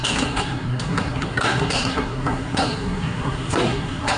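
Wood clamp being tightened onto a fiberglass fender flare and steel fender edge: a string of irregular light clicks and taps, with two louder knocks about one and a half and nearly four seconds in. The clamp is snugged only lightly, just enough to hold the flare in place.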